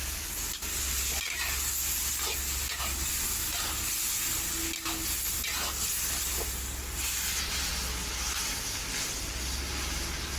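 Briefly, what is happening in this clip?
Pork and tomato frying and sizzling in a steel wok, with a metal spatula scraping and turning them again and again.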